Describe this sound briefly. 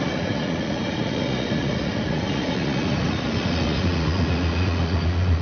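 Metrolink diesel commuter train passing, its wheels rumbling steadily on the rails.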